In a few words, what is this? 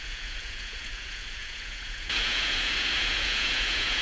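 water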